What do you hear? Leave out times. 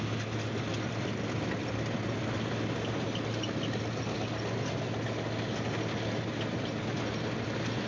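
New Holland 8080 combine harvester running while it cuts and threshes rice: a loud, steady din of engine and machinery with a constant low hum.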